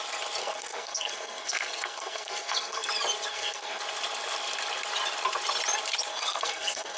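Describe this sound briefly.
Electrical tape being pulled off the roll and wrapped around spliced wires: an irregular run of crackling, scratchy rustling and small clicks.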